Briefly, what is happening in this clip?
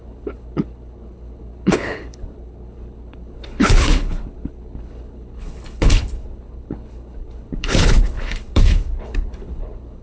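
Doberman pinscher pouncing at a laser dot on a vinyl tile floor: a series of sudden thumps and scuffs of paws and nose striking the floor.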